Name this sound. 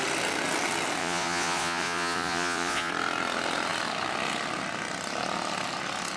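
lawn mower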